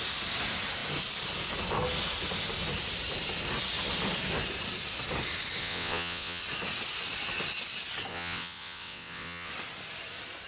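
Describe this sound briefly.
Steam locomotive NM25 hissing loudly as steam vents from around its cylinders during slow shunting, over a low rumble of the engine moving on the rails.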